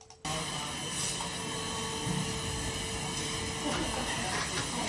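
Steady machinery noise of a plastic injection-moulding shop floor: a dense mechanical hum with several steady tones. It cuts in suddenly about half a second in.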